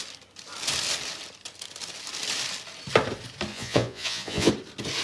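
Paper and packaging crinkling and rustling as a cardboard shoe box is handled, then several sharp knocks and taps from about three seconds in.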